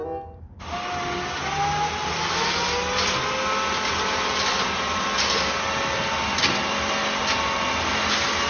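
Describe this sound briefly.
Light diesel dump truck's engine held at high revs to drive the hydraulic hoist as the bed tips up and the sand load slides out.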